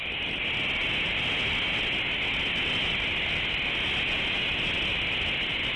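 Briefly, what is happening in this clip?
H0 model train running on Märklin track, heard up close from a camera riding on a flat car.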